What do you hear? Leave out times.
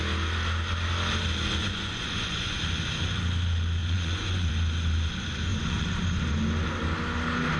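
Bomber-class stock car's engine racing at full throttle, heard loud from on board the car.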